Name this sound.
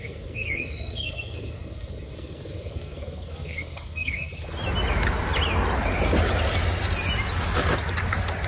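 bird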